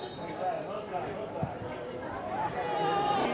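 Footballers' voices shouting calls across the pitch, in short bursts, with a single dull thud about one and a half seconds in.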